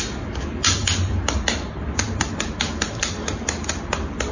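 Two grilled eggs in their shells tapped against each other, giving a quick uneven run of sharp eggshell clicks, about two to three a second, as he works to crack the shells.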